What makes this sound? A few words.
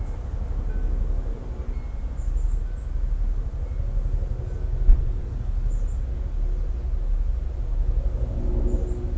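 wind chime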